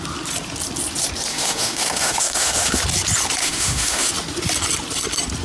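A cleaver chopping fish on a wooden stump block: a run of irregular knocks of the blade through fish into wood. They are sparse at first, with one sharp knock nearly two seconds in, then come more often.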